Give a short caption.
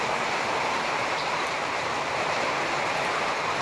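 Heavy hailstorm: hailstones pelting the ground and surfaces below in a dense, steady, unbroken clatter.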